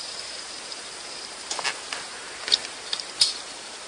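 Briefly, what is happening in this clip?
Steady hiss with a handful of short, sharp plastic clicks and taps.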